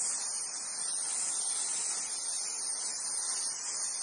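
Oxygen-butane brazing torch flame hissing steadily as it heats a copper pipe joint; the hiss is high and even throughout.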